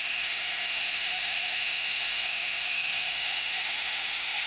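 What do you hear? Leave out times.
Small electric motor driving a plastic gear train in a model crawler tractor, running steadily with a whirring gear noise.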